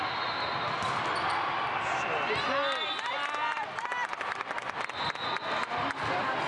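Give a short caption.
Volleyball gym hall sound: volleyballs being hit and bouncing on the court with sharp, repeated knocks, under steady chatter and calls from players and spectators, all echoing in the large hall.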